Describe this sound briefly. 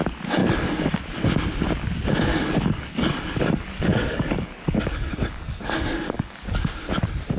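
A runner's footsteps on a snowy trail in a quick, steady rhythm, with his breathing.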